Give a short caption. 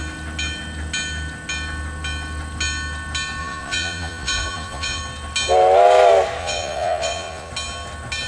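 Steam locomotive #1293, a 4-6-2, working slowly with a passenger train.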